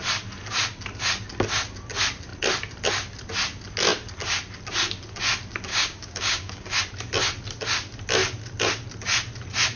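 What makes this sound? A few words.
spray bottle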